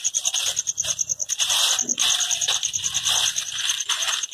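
Cat nosing and pulling at a plastic bag of food scraps: irregular crinkling and rustling of plastic, with a steady fast high pulsing in the background.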